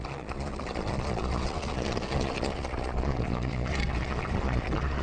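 Lapierre Zesty AM 3.0 mountain bike rolling fast down a rocky dirt trail: tyres crunching over stones and the bike rattling over the bumps, with wind rumbling on the camera microphone. It gets louder about a second in.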